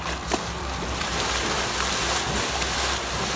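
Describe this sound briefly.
Horse pawing at shallow river water with a front hoof, splashing repeatedly.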